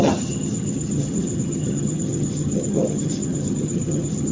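A cricket trilling steadily in the background: a high, even pulsing note, with faint room noise and a couple of brief soft sounds, one shortly after the start and one about three seconds in.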